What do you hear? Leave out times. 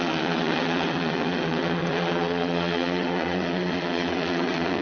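Speedway motorcycles' 500 cc single-cylinder engines racing on a dirt track, loud and continuous, their pitch rising and falling as the riders accelerate down the straights and back off into the bends.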